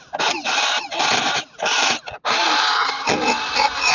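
Cordless die grinder with a non-ferrous burr cutting into an old bronze bushing, carving it out of its bore. It grinds in several loud, high-pitched bursts with brief breaks between them as the burr bites into the metal.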